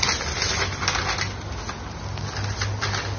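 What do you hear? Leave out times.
Newspaper rustling and crinkling as it is handled, in short, irregular sharp rasps.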